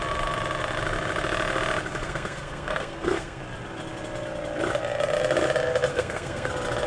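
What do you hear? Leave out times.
Motorcycle engine running while riding, its note drifting up and down a little with speed.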